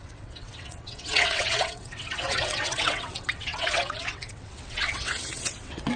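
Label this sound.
water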